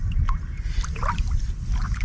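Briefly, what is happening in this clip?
Kayak paddle strokes: water trickling and dripping off the paddle blades in scattered small splashes, over a low steady rumble.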